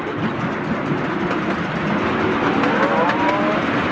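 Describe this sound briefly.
Ride-on miniature steam railway train running along its track: a steady rumble and clatter of the cars' wheels on the rails.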